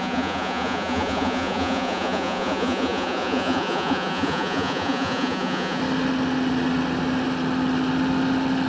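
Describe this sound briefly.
New Holland TM155 tractor's diesel engine working steadily under load while pulling a reversible plough.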